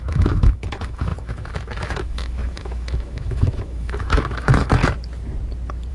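Plastic packaging crinkling close to a microphone: a clear plastic bag and a snack pouch being handled, in scattered crackles with the loudest bursts about half a second in and again around five seconds in.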